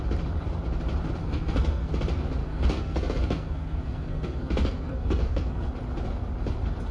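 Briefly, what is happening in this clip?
Cabin of an Alexander Dennis Enviro400 double-decker bus on its E40D chassis under way: a steady engine and road rumble with a low hum that holds for long stretches and fades in and out, and frequent clicks and rattles from the bodywork and fittings.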